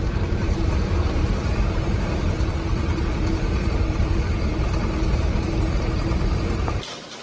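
A vehicle on the move, with steady engine and road noise and a steady hum. About six and a half seconds in, the low rumble drops away abruptly, leaving a quieter hiss.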